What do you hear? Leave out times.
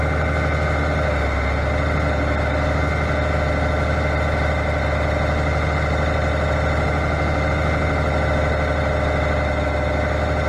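Diesel engine of a Fiatagri 100-90 tractor running steadily as the tractor drives along.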